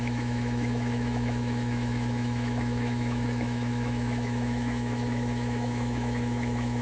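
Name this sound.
aquarium pump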